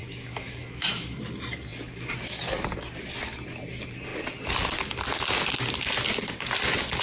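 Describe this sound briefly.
Close-up eating sounds: chewing and crunching.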